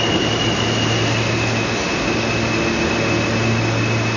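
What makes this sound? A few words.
subway train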